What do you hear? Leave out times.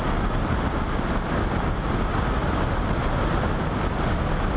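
Steady rush of wind over the microphone, mixed with the constant drone of a flex-wing microlight trike's engine and pusher propeller in level flight.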